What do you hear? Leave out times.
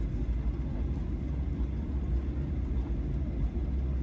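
Steady low rumble of a moving car: engine and road noise, even in level throughout.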